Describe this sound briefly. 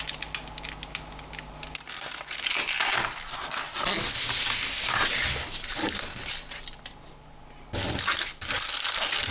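A chocolate bar's paper wrapper and gold foil crinkling and tearing as they are opened, in long rustling stretches.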